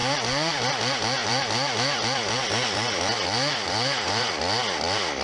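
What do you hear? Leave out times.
Two-stroke top-handle chainsaw cutting through a roped tree limb.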